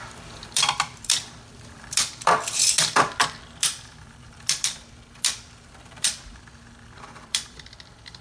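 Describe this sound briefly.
Two Beyblade spinning tops clashing in a red plastic stadium: sharp, irregular clacks as they strike each other and the walls.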